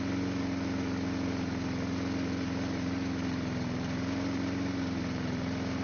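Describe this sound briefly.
Mountfield RV150 self-propelled mower's petrol engine being started: a few sputters.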